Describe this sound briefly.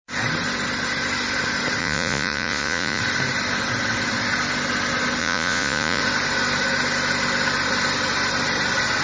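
Kubota compact tractor's diesel engine running steadily at an even speed, growing gradually louder as the tractor draws nearer.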